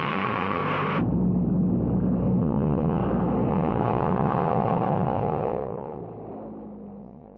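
Lockheed C-130 Hercules turboprop engines running on the ground: a steady high whine over the engine roar, then, about a second in, a sudden change to a deeper drone that fades away over the last two seconds.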